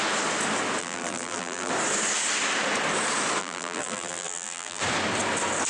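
Loud, steady din of an ice hockey rink during play: a dense rushing noise with no distinct single events standing out.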